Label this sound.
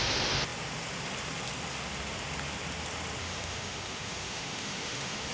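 rain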